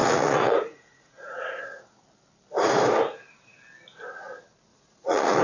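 A man's sharp, forceful breaths, three of them about two and a half seconds apart, each lasting about half a second, as he works through reps of Romanian deadlifts with a loaded barbell.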